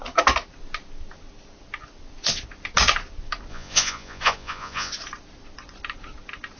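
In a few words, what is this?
power drill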